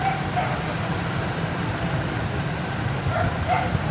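Steady low rumble of slow street traffic heard from a moving car, with a dog barking a few short times near the start and again about three seconds in.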